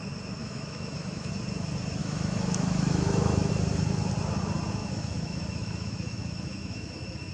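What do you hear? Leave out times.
Outdoor ambience with a steady high-pitched drone.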